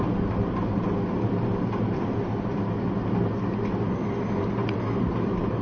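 Steady low mechanical hum of room background noise, with a single faint tick about five seconds in.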